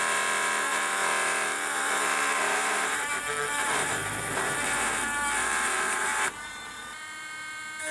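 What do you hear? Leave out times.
Small electric rotary engraving tool whining steadily as its pointed bit cuts into stone, the pitch shifting a few times and the whine dropping out briefly now and then.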